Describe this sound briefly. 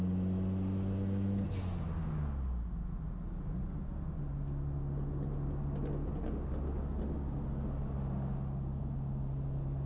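Nissan Silvia PS13 engine heard from inside the cabin, pulling through a gear with the revs climbing slowly.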